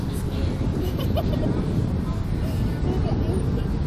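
Wind buffeting the microphone of a camera mounted on a moving Slingshot ride capsule: a steady low rumble, with faint voices over it.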